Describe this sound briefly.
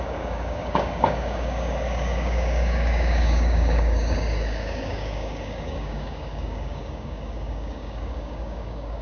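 Electric commuter train passing close by.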